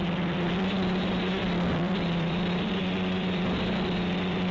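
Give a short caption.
The four brushless motors and propellers of an SK450 quadcopter, running with a loud, steady buzz as heard from the onboard camera.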